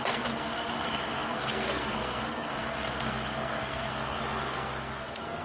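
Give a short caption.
Wheeled sugar cane loader's engine running steadily, with a few short sharp knocks.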